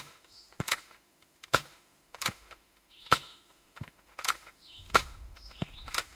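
X-Shot Reflex 6 foam-dart revolver fired shot after shot: a string of about nine sharp plastic snaps, roughly one every three quarters of a second.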